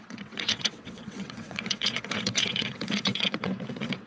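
Irregular plastic clicks, taps and rustling as hands work at the plastic trim panel under a car's glovebox, unclipping it to get at the footwell light.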